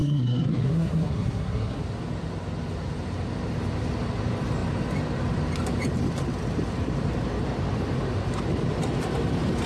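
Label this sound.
motor vehicle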